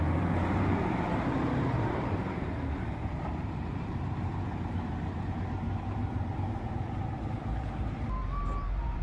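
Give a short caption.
Heavy diesel vehicles crawling through floodwater.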